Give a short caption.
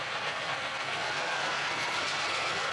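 Freight wagons loaded with logs rolling past on the rails.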